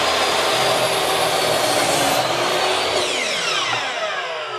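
Hitachi compact miter saw running at full speed with a high steady whine as its blade cuts straight down through a 2x4. About three seconds in the motor switches off and winds down, its whine falling in pitch.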